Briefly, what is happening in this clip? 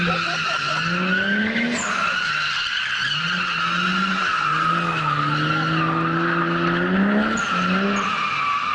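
Car drifting: a continuous tire squeal runs under the engine, which revs up and down again and again as the throttle is worked.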